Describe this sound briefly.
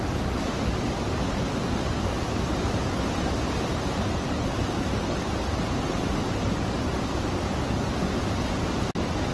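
Banias stream in spate after winter rains, its muddy water rushing in a steady, even torrent down a rocky cascade.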